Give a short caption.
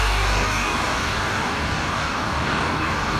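Steady street traffic around a stationary tram, with vehicle engines running.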